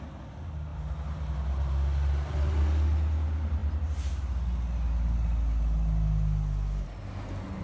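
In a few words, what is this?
truck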